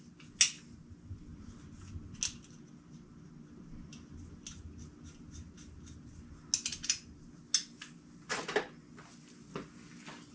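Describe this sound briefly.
Scattered light metallic clicks and taps as a hand pop-rivet tool is handled and its head changed.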